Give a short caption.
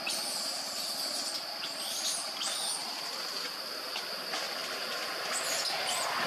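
Forest ambience dominated by a steady high-pitched insect drone.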